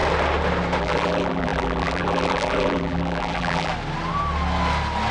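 Demolition of a derelict building: a loud, steady rumble of crashing and crumbling debris, dotted with sharp cracks, with a few thin squeals sliding up and down in the last second and a half.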